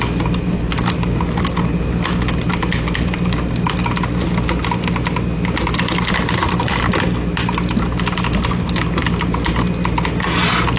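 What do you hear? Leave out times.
Motospeed CK61 mechanical keyboard with blue switches clicking in rapid, irregular bursts as keys are hammered during gaming.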